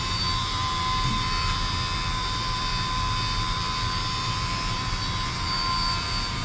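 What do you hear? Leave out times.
Steady electrical hum with a thin, constant high tone above it, unchanging throughout.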